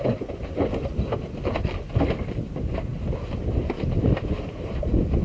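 Low, steady rumble of wind and boat noise on open water, broken by scattered short knocks and taps on the boat.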